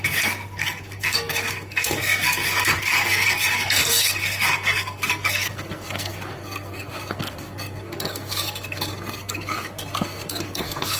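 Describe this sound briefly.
Wire whisk beating a milk, starch and sugar cream mixture in a stainless steel pot.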